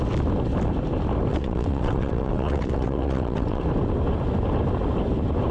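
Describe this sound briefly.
Wind noise on the microphone of a handlebar-mounted camera on a road bike going downhill: a steady, loud rumble, with scattered light clicks.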